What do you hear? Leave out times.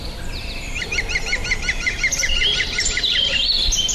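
Small birds chirping and calling.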